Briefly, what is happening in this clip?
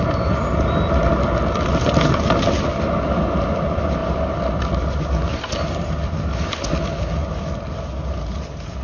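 Kick scooter's small hard wheels rolling over asphalt: a steady rolling rumble with a steady hum through it, broken by a few sharp clicks and rattles.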